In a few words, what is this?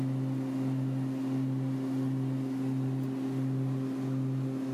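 turboprop aircraft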